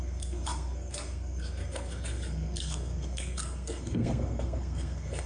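Crisp bites and close chewing of raw cucumber slices, a series of short crunchy clicks, with a louder knock about four seconds in.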